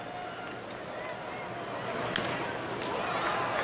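Ballpark crowd murmur with a single sharp crack of a bat hitting a baseball a little past halfway, the batter putting the ball in play on the ground; the crowd noise swells gradually after the hit.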